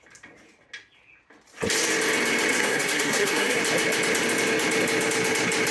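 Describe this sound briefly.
1981 Yamaha YZ250 two-stroke engine, just rebuilt with a new top end, being kick-started on choke.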